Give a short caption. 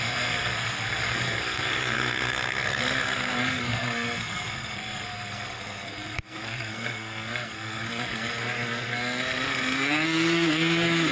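Motorcycle engine under hard throttle.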